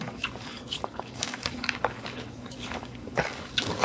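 Forks tossing a Caesar salad of romaine lettuce and croutons in a large glass bowl: faint scattered clicks and light crunching rustles, a little busier near the end.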